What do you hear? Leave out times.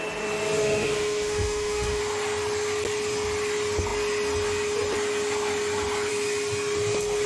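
Vacuum cleaner motor running steadily as it works over carpet.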